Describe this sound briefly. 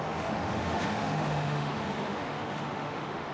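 A brush fire burning through dry reeds and brush, heard as a steady rushing noise with a few faint crackles.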